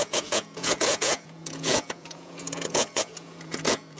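Milwaukee M18 Fuel cordless impact driver running mower-deck bolts in. Its motor hums steadily under the rapid, uneven clatter of its hammer.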